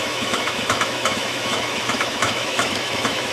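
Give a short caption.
KitchenAid stand mixer running at medium speed, its motor whining steadily while the flat beater churns a stiff bread dough in the steel bowl, with a regular knocking as the beater and dough go round.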